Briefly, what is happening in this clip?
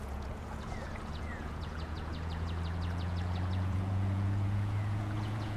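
Shallow river water running.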